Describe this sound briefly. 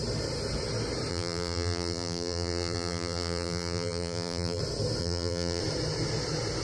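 Butane micro torch burning with a steady hiss, its flame played over a coil of 18-gauge copper wire to heat it for annealing.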